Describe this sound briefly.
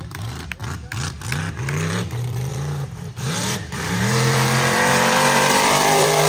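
Mega truck engine revving hard, its pitch climbing and falling again and again.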